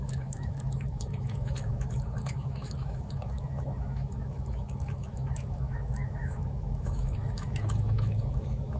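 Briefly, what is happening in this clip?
Cat chewing and lapping wet cat food from a plate: many small, irregular wet clicks and smacks, over a low, steady hum.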